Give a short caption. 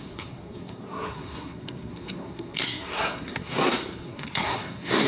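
A person eating saucy instant stir-fried noodles fast, close to the microphone.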